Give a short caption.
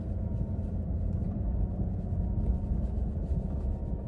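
Car cabin noise while driving: a steady engine and road rumble, with a faint engine hum drifting slowly in pitch.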